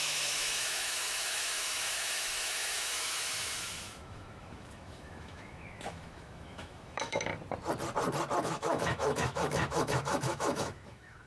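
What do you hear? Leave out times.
Knife scraping and clicking as it carves a small piece of wood.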